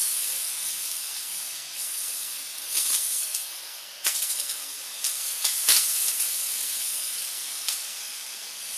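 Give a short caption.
RS500 spray machine spraying Magnum R-125 onto fibre gypsum board.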